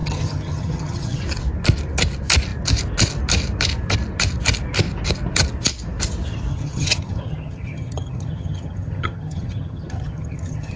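A small hand trowel digging into hard, stony garden soil: a quick run of scraping stabs at about three a second for several seconds, then quieter rustling of soil as it eases off.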